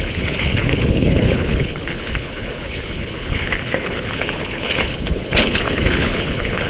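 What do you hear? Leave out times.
Wind rushing over a helmet-mounted camera's microphone and the Marin Quake 7.3 downhill bike's tyres rumbling on a dirt trail at speed, the rumble swelling and easing as the pace changes. A few sharp knocks from the bike over bumps.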